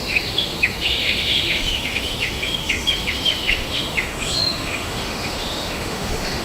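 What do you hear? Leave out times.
Rainforest bird chorus: many birds chirping and twittering at once in a dense, unbroken chatter, over a steady background hiss.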